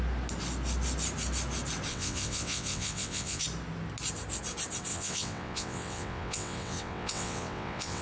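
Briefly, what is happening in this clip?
A hardness-test file (a Tsubosan HRC65 file) scraped in quick back-and-forth strokes across the edge of a hardened 80CRV2 high-carbon steel knife blade, as a file test of the blade's hardness. There are several runs of rapid rasping strokes, with a few single sharp ticks of metal on metal between them, over a steady low hum.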